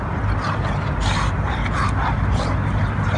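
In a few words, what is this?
dog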